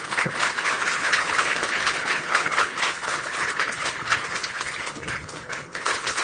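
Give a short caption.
A large audience applauding: many hands clapping at once in a steady wash.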